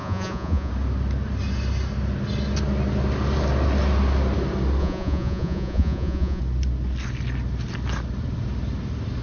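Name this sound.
vehicle engine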